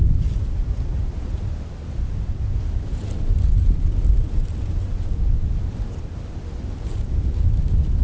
Liwa - Abu Dhabi - United Arab Emirates - Wind and dry vegatation - Liwa, Abu Dhabi
Recording of a very dry and windswept bush on the top of a sand dune in Liwa, Abu Dhabi, United Arab Emirates. I'm not sure if this is the precise location but it was close by.